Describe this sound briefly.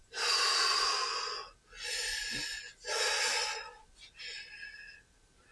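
A man breathing hard from clubbell exercise.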